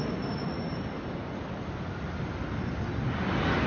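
Jet airliner flying low overhead, a loud continuous roar of its engines that swells again near the end.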